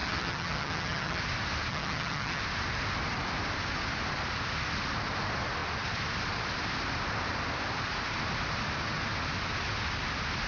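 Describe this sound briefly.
Steady rush of airflow with the engine drone underneath, from a Cessna 140A single-engine light plane in flight, heard through a microphone on the left wing.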